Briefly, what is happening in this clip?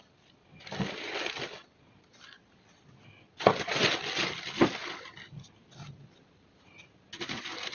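Hands rubbing melted ghee into flour in a plastic bowl for kahk dough.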